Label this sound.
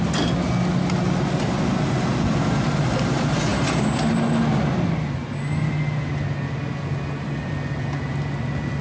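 garbage truck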